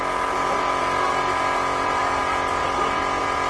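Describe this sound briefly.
Compressed-air spray painting: a motor hums steadily, most likely the air compressor feeding the gravity-feed spray gun, under the hiss of the gun spraying wood finish.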